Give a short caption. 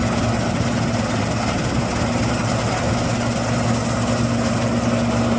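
New Holland TX62 combine harvester running steadily while harvesting wheat: a constant diesel engine drone under a broad rush of machinery noise.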